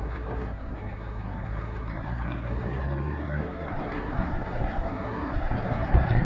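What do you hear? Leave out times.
Suzuki Feroza 4x4 engine running at low speed on a dirt track, with tyre and road noise.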